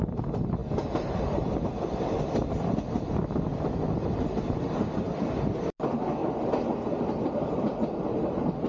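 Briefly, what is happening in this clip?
Vintage electric train of the Sóller railway running along the track: a steady rumble of wheels on rails with scattered clicks.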